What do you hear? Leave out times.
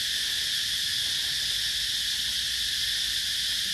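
Steady, high-pitched insect chorus that holds at the same level throughout, with no breaks.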